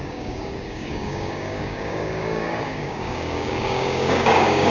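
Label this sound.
vehicle engine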